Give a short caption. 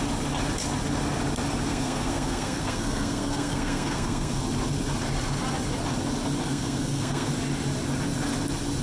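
Aerial tramway haulrope running around the top station's bullwheels at about 6 m/s: a steady low hum with two held tones over a rumble, the vibration carried through the station building.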